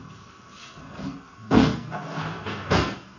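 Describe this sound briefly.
Kitchen handling sounds.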